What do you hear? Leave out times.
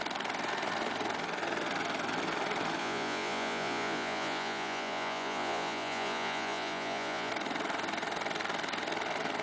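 Military utility helicopter running on the ground with its rotors turning: a steady rush of rotor and engine noise with a high turbine whine over it, holding at a constant level throughout.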